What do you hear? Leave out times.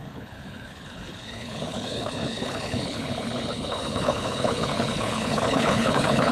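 Element RC Enduro Sendero 1/10-scale trail truck driving over grass: its electric motor and geared drivetrain whine, rising and falling with the throttle, over a rustle of tyres through the lawn.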